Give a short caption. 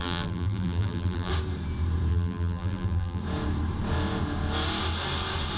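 Aston Martin V8 Vantage GT4 race car's V8 engine heard from inside the cockpit at racing speed, its revs climbing through the gears and falling away several times as the driver lifts and brakes for corners.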